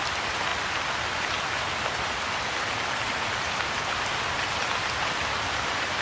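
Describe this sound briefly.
Steady rain falling on the surface of a pond, an even hiss of countless drops with no change in strength.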